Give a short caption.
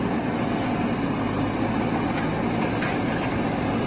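JCB 3DX backhoe loader's diesel engine running steadily under load as the backhoe arm digs earth, with a few sharp clanks from the arm and bucket.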